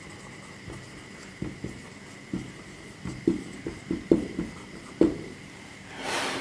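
Whiteboard marker writing on a whiteboard: a string of short, faint strokes and taps as words are written. A soft rushing sound follows near the end.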